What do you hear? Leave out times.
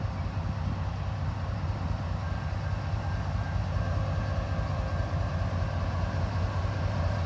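CN diesel freight locomotive hauling a double-stack container train, its engine's low rumble growing steadily louder as it approaches.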